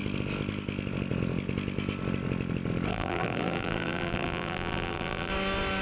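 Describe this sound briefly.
Kawasaki TG28 two-stroke brush cutter engine running at idle.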